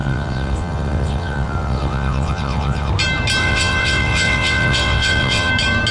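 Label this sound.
crossing bell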